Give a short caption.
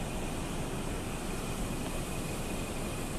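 Steady rushing noise of a vehicle driving along a mountain road, heard from inside the vehicle.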